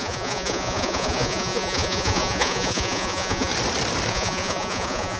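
Steady rush of water pouring from an overhead water-park spout and splashing into the pool.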